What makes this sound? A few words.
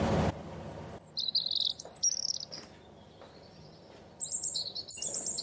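pouring water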